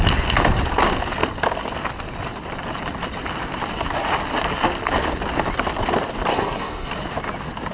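Haro hardtail mountain bike coasting downhill on a dry dirt and gravel trail: faint tyre crunch with irregular clicks and rattles, loudest about half a second to a second in.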